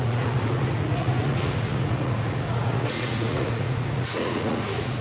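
Roller hockey play on an indoor rink: a dense rolling noise with a few sharp clacks of sticks or puck, about three seconds in and again near four and a half seconds, over a steady low hum.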